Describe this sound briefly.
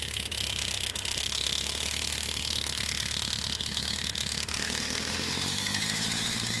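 Grey Ferguson tractor engine running steadily as the tractor is driven.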